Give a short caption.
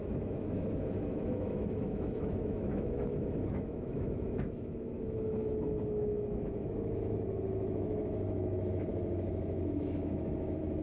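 Running sound of a JR West 201 series thyristor-chopper electric multiple unit heard from inside the car.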